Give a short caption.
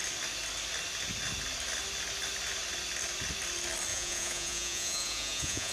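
Anex electric hand mixer running steadily, its beaters whipping cookie batter in a glass bowl until fluffy, with a few low knocks as the beaters touch the bowl.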